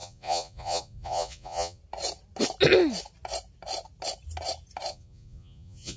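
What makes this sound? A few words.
coconut shell scraping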